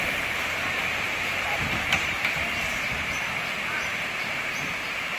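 Steady rushing of a flooded river running fast through the broken posts of a washed-out wooden bridge, with a short sharp click a little over one and a half seconds in and a few faint high chirps later on.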